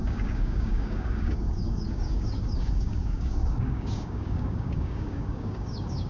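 A songbird calls twice, each time a quick run of about five short chirps that sweep downward in pitch, over a steady low background rumble. A single sharp click comes between the two runs.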